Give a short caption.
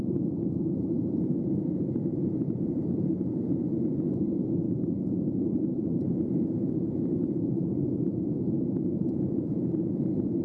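Steady cabin noise of a Boeing 737-800 in flight, heard inside the cabin: a low, even drone of its CFM56 jet engines mixed with rushing airflow.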